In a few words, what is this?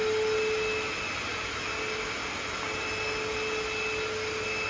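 fan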